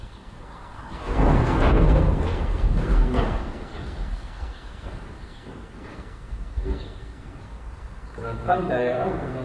tandel, bull shed
Inside a bull shed. The calls of the bulls and their nervous movements. The voice of the farmer trying to calm them down.
Tandel, Rinderschuppen
In einem Rinderschuppen. Die Rufe von Rindern und ihre nervösen Bewegungen. Die Stimme des Bauerns, der sie zu beruhigen versucht.
Tandel, étable à boeufs
A l’intérieur d’une étable à bœufs. Les cris des bœufs et leurs mouvements de nervosité. La voix de l’éleveur tentant de les calmer.
9 August, 23:45